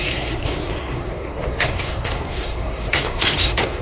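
A steel tape measure being handled with its blade extended, giving about five sharp light metallic clicks and rattles, mostly in the second half.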